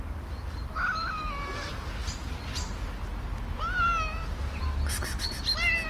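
A cat meowing three times, short high calls each falling in pitch.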